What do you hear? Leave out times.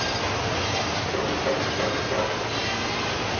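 Automatic fish-processing machine and plastic modular conveyor running: a steady mechanical clatter and rumble with brief high squeals now and then.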